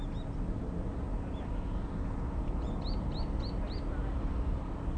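Small bird chirping in short, high, arched notes: a few single chirps, then a quick run of four about two and a half seconds in. Under it is a steady low rumble with a faint steady hum.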